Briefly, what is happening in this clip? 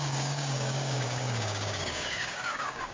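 International Harvester 1066 hot farm pulling tractor's turbocharged diesel held at full throttle while dragging a weight-transfer sled.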